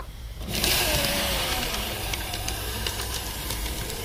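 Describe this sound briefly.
N-gauge DE10 diesel locomotive model running on sectional track.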